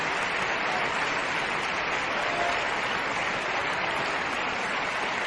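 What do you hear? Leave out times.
Large audience applauding steadily, a dense even clapping that fills the hall.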